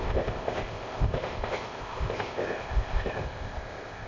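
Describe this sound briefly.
High-speed container freight train passing at speed, a long run of wagons with wheels clicking rhythmically over the rail joints.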